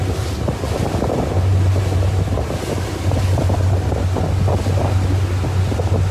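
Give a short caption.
Small boat's engine running with a steady low hum, with wind buffeting the microphone and water rushing past the hull.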